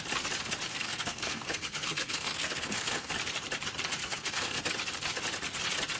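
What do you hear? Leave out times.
Fast, continuous typing on a computer keyboard: a dense run of key clicks with no pauses.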